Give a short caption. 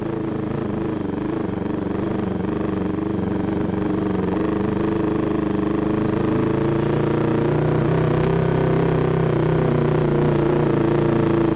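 Yamaha MT-25's 250 cc parallel-twin engine running steadily under a rider at moderate speed, with tyres rolling over gravel. The engine slowly grows louder.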